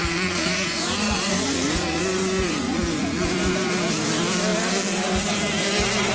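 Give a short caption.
Several motocross bike engines revving, their pitch rising and falling in quick waves as the riders work the throttle on the dirt track.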